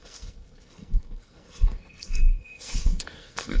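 Footsteps crunching through dry leaf litter and twigs, in irregular steps, with a brief thin high whistle about two seconds in.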